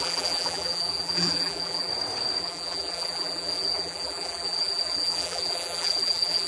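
Crickets singing: a faint, steady high-pitched trill.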